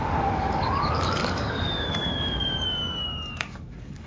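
Emergency vehicle siren wailing over street noise, its pitch slowly falling, then rising and falling again. It cuts off near the end.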